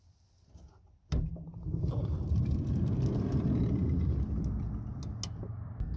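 A sharp, loud click as the minivan's door is unlatched, then a steady low rumbling while the door is pushed open and the camera moves outside, with two small clicks near the end.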